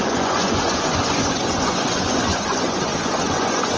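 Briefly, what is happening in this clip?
Water gushing steadily out of the open end of a steel pipeline onto bare earth.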